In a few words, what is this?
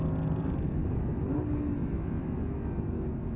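car engine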